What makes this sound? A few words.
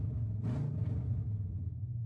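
car engine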